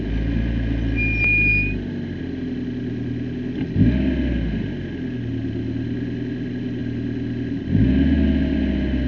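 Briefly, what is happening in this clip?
Formula 4 race car's turbocharged 1.6-litre Ford EcoBoost four-cylinder engine, heard onboard: idling low with a few short blips as the car rolls to a stop on the grid.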